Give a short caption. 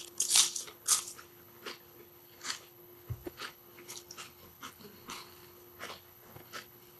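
Crisp fried pani puri (golgappa) shells being bitten and chewed in big mouthfuls.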